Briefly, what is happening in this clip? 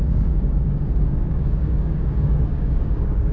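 Steady rumble of engine and tyre noise inside a small van's cabin while it cruises along a highway.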